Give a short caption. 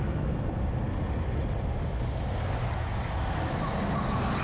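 Motorcycle riding along a road: the engine runs steadily under a dense rush of road noise, with other traffic around.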